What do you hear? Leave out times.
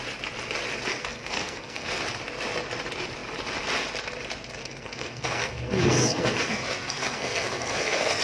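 Plastic packet crinkling and rustling as crushed fine vermicelli is shaken and pulled out of it onto a tray, with the dry broken strands rustling as they fall.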